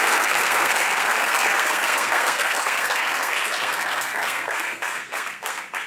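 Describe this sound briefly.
Audience applauding.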